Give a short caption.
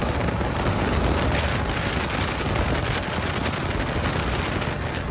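Coleman minibike's small single-cylinder engine running steadily at riding speed, with wind rushing over the microphone.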